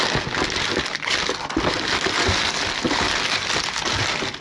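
Product packaging crinkling and rustling as items are rummaged through in a box, with many small knocks and clicks of things being moved.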